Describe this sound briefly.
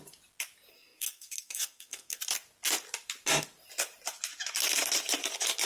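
Foil trading-card booster pack being crinkled and torn open, in two rustling stretches, with scattered sharp clicks and taps of cards and wrapper being handled.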